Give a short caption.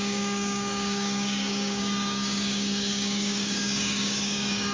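Woodmaster 725 planer with a helical cutterhead running, with a steady hum throughout.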